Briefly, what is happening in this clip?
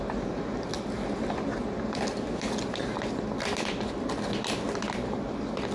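Foil-lined MRE ration pouch crinkling and rustling as it is handled and opened.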